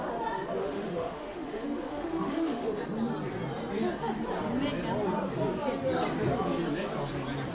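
Steady hubbub of many people talking at once in a crowded restaurant dining hall, with the voices blending into an indistinct chatter.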